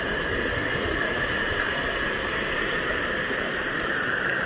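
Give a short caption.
Steady rush of flowing river water.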